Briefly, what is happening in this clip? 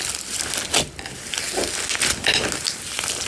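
Hands kneading and stretching a large mass of glossy slime mixed with foam beads, giving irregular sharp pops and clicks with crackling, sticky tearing sounds in between.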